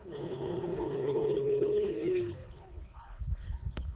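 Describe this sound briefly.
Dromedary camel groaning.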